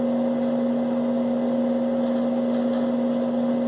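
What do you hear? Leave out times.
A steady, loud machine hum holding one low pitch.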